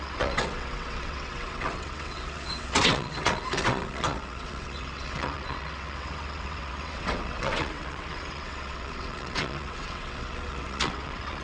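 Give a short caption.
Caterpillar excavator's diesel engine running steadily under load while the hydraulic arm digs.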